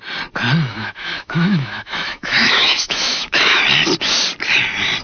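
A woman's voice making demonic vocal sounds without words: short groans that rise and fall in pitch, giving way about halfway through to harsh, rasping breaths and hisses.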